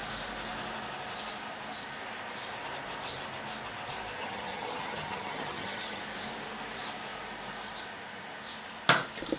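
Derwent Graphic pencil scratching softly on paper in quick repeated strokes as a small area is shaded solid black.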